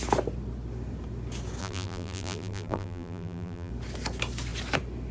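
Sheets of plaid patterned paper being handled and fanned through by hand: soft scattered rustles and light taps, over a faint steady low hum.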